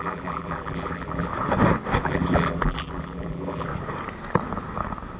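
Footsteps on a rocky path: irregular knocks and scuffs over a steady rushing noise.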